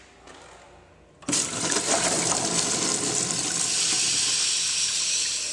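Wall-hung urinal flushing: a loud rush of water starts suddenly about one and a half seconds in, runs steadily, and eases off near the end.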